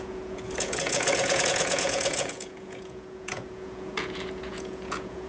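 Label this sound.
sewing machine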